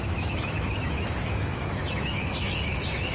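Outdoor background hiss with a bird calling: short, high chirps that fall in pitch. They repeat about twice a second from about one and a half seconds in.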